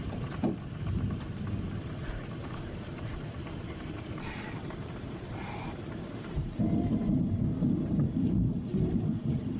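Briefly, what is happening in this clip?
Thunderstorm.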